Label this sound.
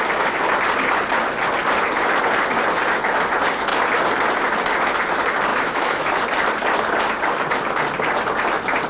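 applause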